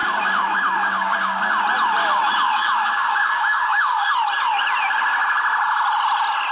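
Police car siren in a fast yelp, its pitch sweeping up and down about three times a second, fading out near the end.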